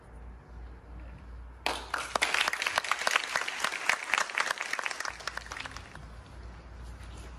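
Audience applauding, breaking out suddenly about two seconds in as the piano piece ends and dying away a few seconds later.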